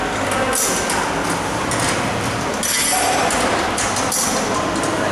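Metal clinks and knocks as parts of a stainless steel frame are fitted together by hand, with a sharper metallic clank about two and a half seconds in that rings briefly. A steady background hiss runs underneath.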